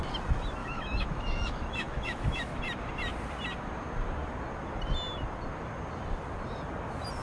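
Steady wind noise, with a quick run of short high bird calls between about a half and three and a half seconds in and a few more calls later.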